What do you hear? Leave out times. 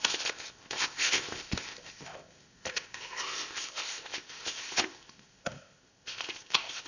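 Paper wrapping being torn and crinkled by hand as it is pulled off a box, in irregular rips and rustles with sharp crackles.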